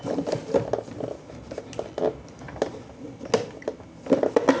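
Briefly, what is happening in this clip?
Hard plastic parts of a Kent RO water purifier clicking and knocking as its UV chamber is worked loose and pulled out of the unit.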